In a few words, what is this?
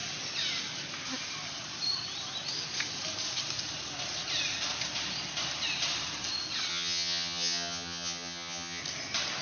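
baby monkey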